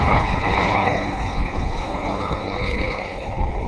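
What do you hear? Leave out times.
Two-stroke RC car engines running and revving, their pitch wavering up and down as the throttle is worked.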